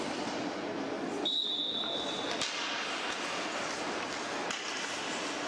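Ice hockey rink noise: a steady wash of skate blades scraping the ice and the arena's hubbub. About one and a half seconds in, a single high referee's whistle blast lasting about a second cuts off sharply.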